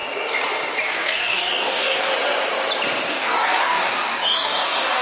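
Badminton play in a large echoing hall: sharp racket strikes on the shuttlecock every second or so, with short shoe squeaks on the court mat.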